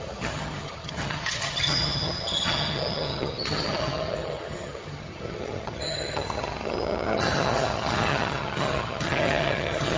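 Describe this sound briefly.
Live indoor basketball play: a basketball bouncing on the hardwood floor, with sneakers squeaking sharply many times as players run and cut. The sound echoes in a large gym.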